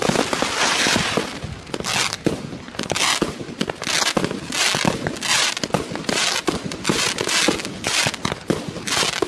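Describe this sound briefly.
Klasek C2003BP/C 'Best Price' 200-shot, 30 mm firework cake firing in rapid succession.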